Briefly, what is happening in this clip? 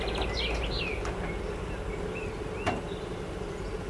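Steady hum of honeybees around the open hive.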